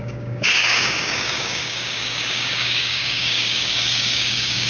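Farberware electric pressure cooker venting steam through its lid's release valve: after a small click of the valve being turned, a loud steady hiss bursts on about half a second in. This is the quick release of the built-up pressure after cooking.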